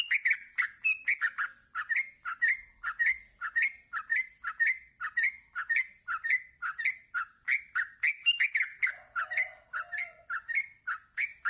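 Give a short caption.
Yellow-vented bulbul (trucukan) singing in the rapid 'ropel' style.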